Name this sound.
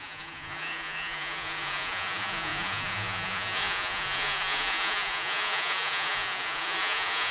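electric motor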